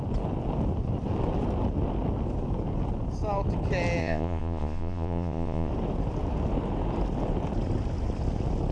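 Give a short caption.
Strong wind buffeting the microphone on an open boat, a steady loud rumble.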